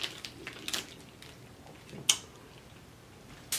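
Close-miked eating of a lobster tail: quiet wet chewing and mouth sounds with scattered sharp clicks, a louder one about halfway through and a pair near the end.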